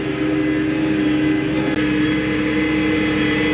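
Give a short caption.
Case IH Maxxum 140 tractor engine running steadily under load, heard from inside the cab, while the tractor pulls a drag harrow across the field.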